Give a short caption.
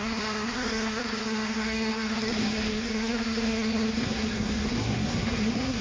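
Hexacopter drone's motors and propellers running steadily: a loud hum with overtones that waver slightly in pitch.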